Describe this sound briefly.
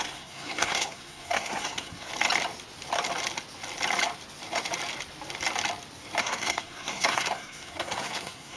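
Lacquered bowl turning on a cord-driven wooden lathe while it is sanded by hand.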